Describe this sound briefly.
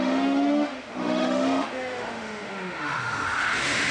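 Several rally cars at full throttle, one after another in short clips joined by abrupt cuts: engines revving hard, rising through each gear and dropping sharply at each shift and lift-off. A Porsche 911 GT3 rally car is among them.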